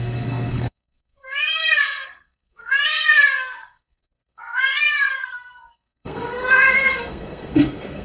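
Domestic cat meowing four times: three separate drawn-out meows, each rising then falling in pitch, then a fourth over room noise, followed by a sharp knock near the end.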